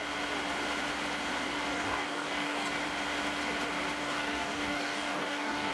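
Machinery running steadily at a constant speed: a steady hum with higher whines over a loud rushing hiss, with no change in pitch or level.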